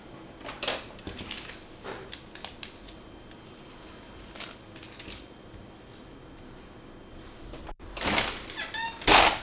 öffnen und schliessen des automaten, der kopiervorgang, im hintergrund atmo anderer kopiervorgänge
soundmap nrw: social ambiences/ listen to the people - in & outdoor nearfield recordings